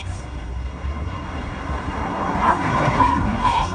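A car passing on the highway, its road noise swelling to a peak about three seconds in and then fading, with wind rumbling on the microphone.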